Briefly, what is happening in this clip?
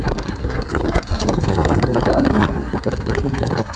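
Wind noise on the microphone mixed with the crunch and rattle of a mountain bike rolling down a gravel dirt track.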